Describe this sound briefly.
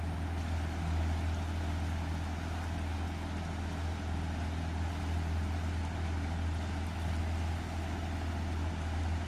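Pontoon boat's outboard motor running steadily at slow cruising speed, a constant low hum, with an even hiss of water moving past the boat.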